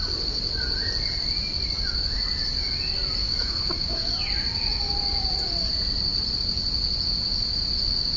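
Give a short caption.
Steady high-pitched insect drone, with many short chirping and warbling bird calls scattered through it.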